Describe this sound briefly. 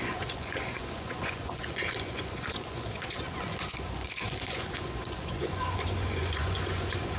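A person biting into and chewing a Hot Pocket close to the microphone.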